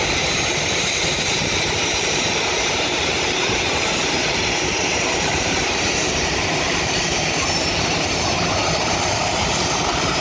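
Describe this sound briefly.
Jet airliner engines running at idle thrust on taxi.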